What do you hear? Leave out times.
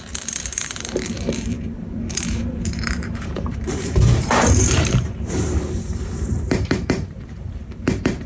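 Plastic toy gun parts and accessories being handled.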